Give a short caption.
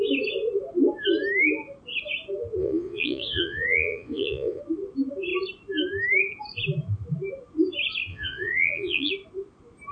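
Birds calling.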